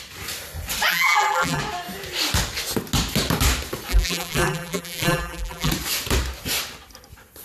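A dog gives a short whine that falls in pitch, followed by a series of irregular thumps and knocks.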